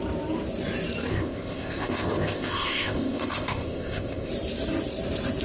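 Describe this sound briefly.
Water hissing from a hose spray nozzle as it jets onto piglets, with piglets squealing now and then and a few sharp clicks.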